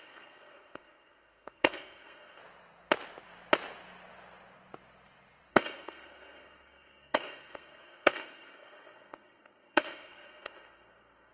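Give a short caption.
Jonathans Fireworks Endurance compound cake firing.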